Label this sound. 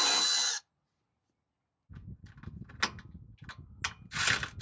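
cordless power tool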